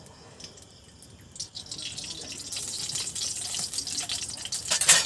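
Cooking oil poured from a plastic bottle into a hot iron kadai, then the oil hissing and sizzling as it heats, building from about one and a half seconds in, with a sharp crackle near the end.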